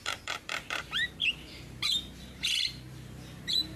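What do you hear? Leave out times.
Javan myna singing in long, rapid runs of chattering clicks, whistles and squawks, broken by two short pauses.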